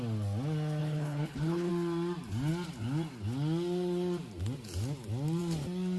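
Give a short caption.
Two-stroke chainsaw revved up and down over and over.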